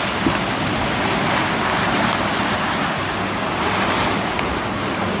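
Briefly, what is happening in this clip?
Sea surf breaking and washing over dark rocks and a boulder shore.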